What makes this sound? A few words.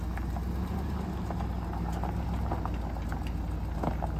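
truck engine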